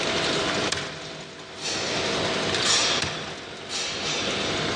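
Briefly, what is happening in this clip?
Automatic bottle filling and capping machinery running on an oil bottling line: a continuous mechanical clatter over a steady hum.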